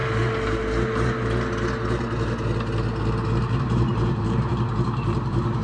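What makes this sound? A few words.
car engine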